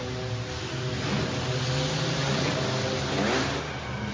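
Several mini-truck engines running and revving in a demolition derby, over a steady low engine drone. One engine revs up about three and a half seconds in, and the sound echoes in a large indoor arena.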